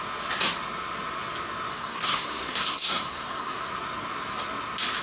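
Playing cards and chips handled on a tabletop: scattered short, sharp clicks and taps, a handful over a few seconds, over a faint steady hum.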